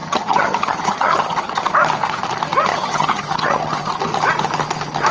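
Many horses walking on a paved road, their hooves clip-clopping in an irregular patter of overlapping strikes.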